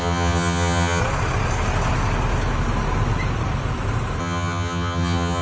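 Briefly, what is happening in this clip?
Diesel dump truck running with a stone chip spreader on its tailgate, chips pouring onto the road.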